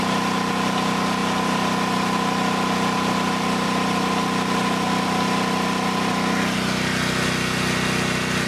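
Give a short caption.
Sportsman 4000LP propane portable generator running steadily with an even engine drone.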